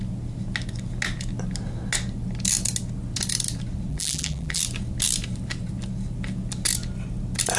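Small clicks and short scrapes of a titanium folding knife's handle parts being worked apart by hand during disassembly, scattered irregularly, over a steady low hum.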